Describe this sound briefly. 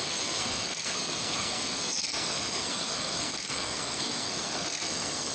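Forest insect chorus: a steady high-pitched buzz.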